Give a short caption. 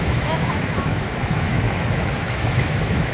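Small sea waves washing steadily over and around rock shelves at the shoreline, with wind buffeting the microphone as a low rumble.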